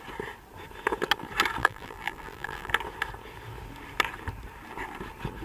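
Wind rushing over an action camera's microphone in flight under a paraglider, a steady noisy rush broken by irregular clicks and knocks.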